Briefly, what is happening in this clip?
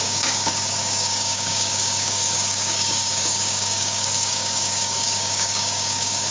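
Sliced onions sizzling in hot vegetable oil in a frying pan, a steady hiss with a low hum underneath.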